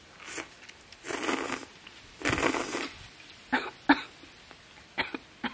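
A woman slurping spicy cup noodles and coughing as they make her choke: two longer noisy bursts about one and a half and two and a half seconds in, then a few short sharp clicks.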